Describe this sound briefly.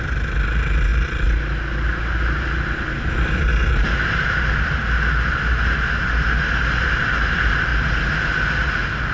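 Dirt bike engine running steadily under way, heard from a helmet camera and largely buried under wind buffeting on the microphone, swelling and easing as the rider speeds up and slows.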